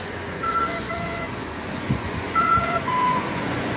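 A run of beeping tones at several different pitches, each held about half a second, over a steady outdoor background noise, with a couple of thuds about two seconds in.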